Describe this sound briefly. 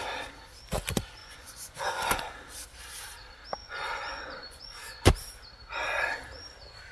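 Mattock striking and scraping loose forest soil.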